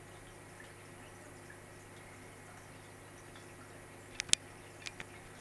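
Aquarium pump and filter running with a steady hum and water noise, with a few faint drips. A pair of sharp clicks about three-quarters of the way through, then two fainter clicks half a second later.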